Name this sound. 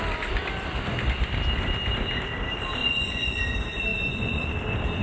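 freight train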